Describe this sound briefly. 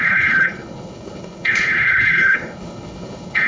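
Emergency Alert System signal from a Sage EAS ENDEC sending a test tornado warning.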